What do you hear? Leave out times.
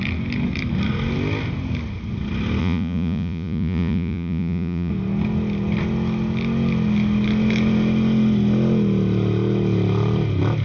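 ATV engine under throttle pushing through slush and mud.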